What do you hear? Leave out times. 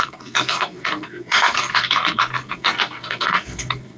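Computer keyboard typing.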